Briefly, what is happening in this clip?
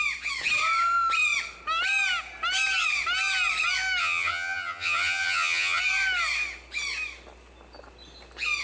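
Birds squawking.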